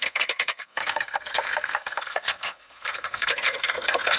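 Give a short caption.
Thin metal sheet crackling and rattling as the deep freezer's inner liner is pulled and bent away from its foam insulation: dense, irregular clicks with a few short breaks.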